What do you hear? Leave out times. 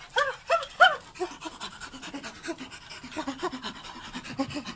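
Primate calls.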